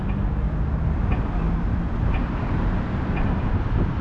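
Wind rumbling on the microphone over steady city street traffic.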